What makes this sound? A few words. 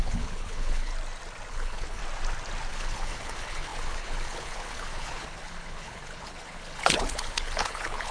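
stream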